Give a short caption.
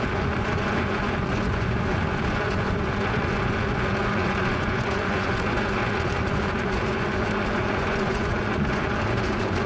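Bicycle tyres rolling over a concrete slab path: a steady rolling noise with a faint even hum in it.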